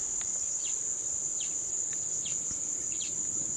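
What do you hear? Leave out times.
Steady, high-pitched, unbroken chorus of insects such as crickets shrilling in the reeds.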